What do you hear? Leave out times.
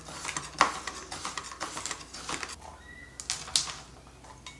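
Chef's knife chopping baby cucumbers on a cutting board.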